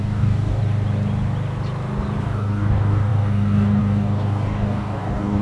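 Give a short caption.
A motor running steadily with a low, even drone, with a few dull knocks over it.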